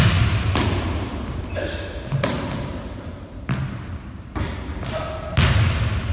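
A basketball bouncing on a hardwood gym floor: several loud, irregularly spaced thuds, each with a short echo.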